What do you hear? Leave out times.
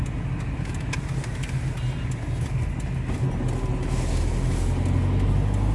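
Car interior noise while driving: a steady low rumble of engine and road, heard from inside the cabin.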